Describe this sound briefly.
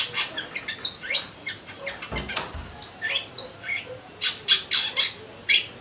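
A songbird chirps in a rapid, irregular run of short, sharp, sparrow-like chirps.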